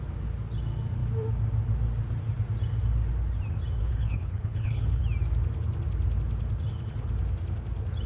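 Honeybees humming steadily around an opened hive, with a bird chirping repeatedly in short high notes, a few of them sliding downward about halfway through.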